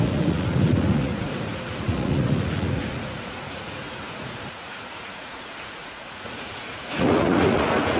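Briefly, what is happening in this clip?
Thunderstorm.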